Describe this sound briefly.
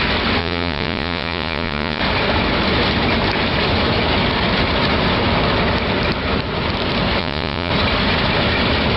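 Heavy machine engine running under a steady rushing, crackling noise, typical of molten slag being dumped from a slag pot.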